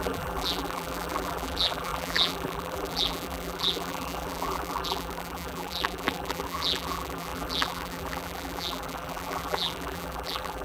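Insect chirping outdoors: short high chirps repeating about twice a second over a faint background hiss.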